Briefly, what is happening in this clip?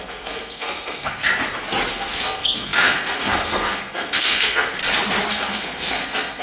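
A dog barking and whimpering, with irregular sharp noisy sounds throughout.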